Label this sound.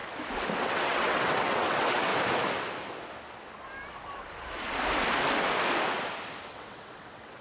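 ocean waves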